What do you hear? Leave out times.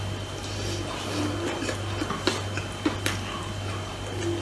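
A man eating with his hands: soft chewing and mouth sounds with scattered small clicks of fingers and food on the plate, over a steady low hum.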